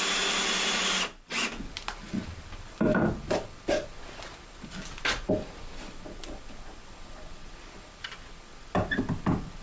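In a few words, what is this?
power drill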